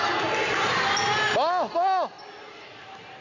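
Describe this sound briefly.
Basketball bouncing on a hardwood gym floor during a youth game, amid continuous shouting and chatter from players and spectators in a large hall.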